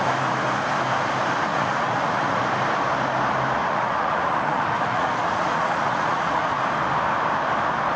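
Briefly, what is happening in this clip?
Steady rushing noise of highway traffic.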